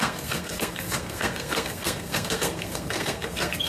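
Tarot cards being shuffled by hand: a quick, uneven run of sharp clicks and snaps, about four or five a second.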